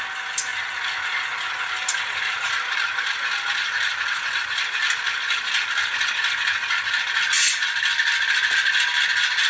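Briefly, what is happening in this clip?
Sound-decoder recording of a GE Dash 8 diesel locomotive played through the small speaker of an N scale model.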